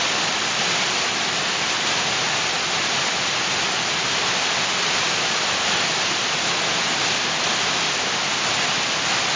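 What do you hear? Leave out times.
Steady rushing roar of a high-volume waterfall, churning brown meltwater plunging over rocks, with no let-up.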